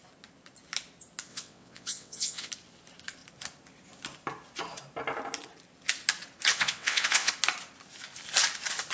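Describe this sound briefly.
Clear plastic blister pack being handled and cut open with a small kiridashi knife.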